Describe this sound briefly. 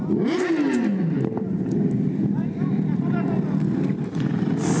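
Sport motorcycle engines revving, the pitch climbing and falling again and again as the throttle is blipped.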